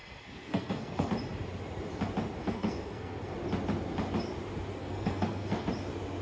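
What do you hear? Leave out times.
JNR 185 series electric train passing through the station, its wheels clattering over the rail joints in a steady run of clicks, often in pairs.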